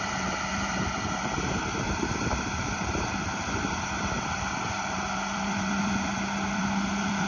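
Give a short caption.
International 7400 truck's diesel engine running steadily, a constant engine hum.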